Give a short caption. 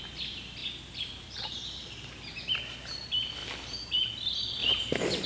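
Songbirds singing in the trees, many quick high chirps and warbling phrases overlapping.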